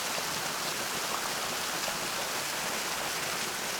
Sec., Balian Rd., Xizhi Dist., New Taipei City - sound of water streams
sound of water streams, Binaural recordings, Sony PCM D50
New Taipei City, Taiwan